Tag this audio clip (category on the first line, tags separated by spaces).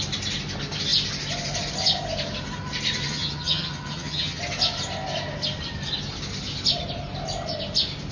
Soundscapes > Urban
Ambiance Ambience Asia Bali Birds Calm Countryside Free Indonesia Island Nature Town Travel Uluwatu